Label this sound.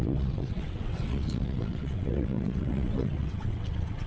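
pouring grain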